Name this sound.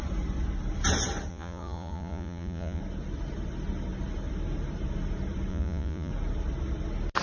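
freight train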